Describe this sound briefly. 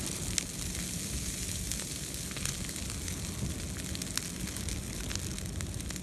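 Brush pile of green, leafy branches burning vigorously: a steady rush of flame with frequent sharp crackles and pops throughout.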